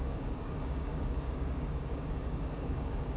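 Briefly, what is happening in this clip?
Steady low drone of engine and tyre noise heard from inside a vehicle's cab while it cruises at highway speed.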